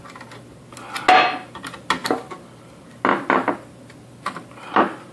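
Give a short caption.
Scattered sharp clicks and clatters of a screwdriver and hard plastic and metal parts as a laptop-style wireless card is worked free of its slot in an access point's metal case. There are about half a dozen knocks.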